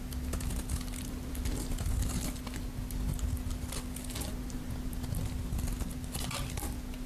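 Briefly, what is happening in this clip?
A blade carving and cutting very dry, hard soap: irregular crunchy crackles and small clicks as the soap breaks away, thicker in a few spells. A faint steady hum runs underneath.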